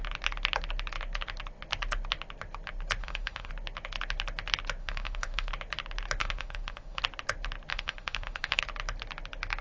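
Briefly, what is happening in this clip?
Continuous fast typing on a Wuque Studio Freya Ultra custom mechanical keyboard with factory-lubed Chaosera Cupid linear switches, GMK Tenshi keycaps and a spring- and gasket-mounted plate. It makes a dense, steady stream of crisp keystrokes with no pauses.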